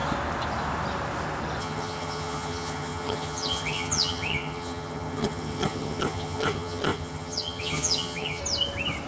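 Wooden baton knocking on the spine of a scandi-ground bushcraft knife (Adventure Sworn Wayfarer), driving the blade deeper into a stick to cut a notch. Five sharp knocks come about two and a half a second, the first one lighter.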